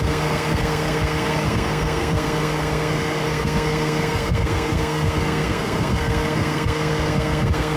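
A steady low hum with soft, irregular low thumps scattered through it.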